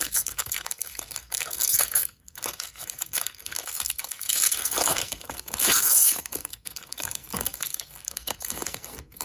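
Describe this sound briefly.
Foil wrapper of a Magic.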